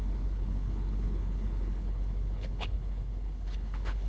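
Steady low rumble of the truck's 5.7-litre V8 gasoline engine idling, with a few light clicks about three and four seconds in.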